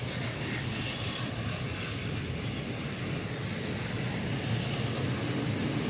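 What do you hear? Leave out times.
A long train of PKP Cargo open freight wagons (Eaos coal gondolas) rolling past at close range. The steel wheels on the rails give a steady rumble that swells and fades slightly as the wagons go by, with a few brief sharper clicks.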